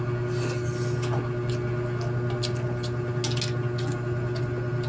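Close-up eating sounds: shrimp and mussel shells being handled and picked apart by hand, with wet chewing and mouth clicks coming as scattered sharp crackles, over a steady low hum.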